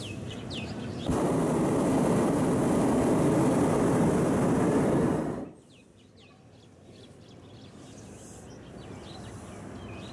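Hot-air balloon's propane burner firing in one blast of about four seconds, starting about a second in and cutting off sharply. Birds chirp faintly before and after it.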